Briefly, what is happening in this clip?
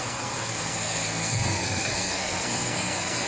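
Turbine-powered scale RC Bell 206 JetRanger model helicopter running, its small gas turbine giving a steady high-pitched whine.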